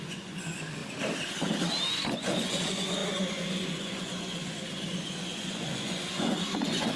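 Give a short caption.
Radio-controlled monster trucks' motors whining as they drive.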